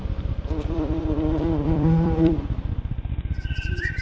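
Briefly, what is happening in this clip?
A nature ambience of insects chirping in a steady, evenly spaced rhythm over a fast high pulsing, with bird chirps and a repeated lower croaking call.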